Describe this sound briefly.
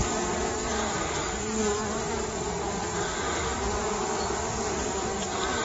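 Honeybees buzzing at the hive entrance.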